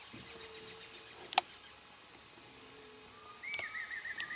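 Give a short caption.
Wild birds singing over open water: a run of short warbling, whistled phrases, with a steady high insect drone behind them.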